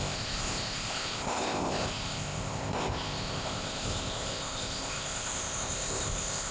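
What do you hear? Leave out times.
Self-service wash bay pressure washer running: a steady pump hum under the hiss of the spray wand. Three louder bursts of rushing spray stand out.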